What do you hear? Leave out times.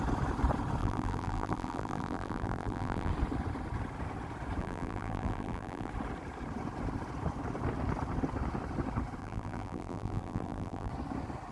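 Motorcycle engine running steadily as it rides along, with a constant rush of road and wind noise.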